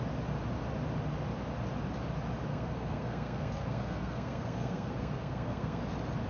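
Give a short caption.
Steady low rumble of a Kyushu Shinkansen Sakura train running, heard inside the passenger cabin.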